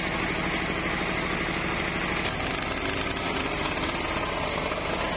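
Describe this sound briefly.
Homemade engine-driven circular sawmill running and sawing through a log.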